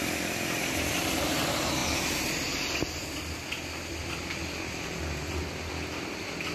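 A vehicle passing on a wet road, its tyres hissing on the wet surface as it swells to its loudest one and a half to two and a half seconds in and fades, over a steady rumble of street noise and light rain.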